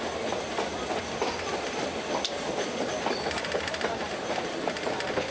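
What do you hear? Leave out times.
Metre-gauge express train running, heard from inside the coach: wheels clattering over rail joints and crossover points, with a steady rumble and many short irregular clicks.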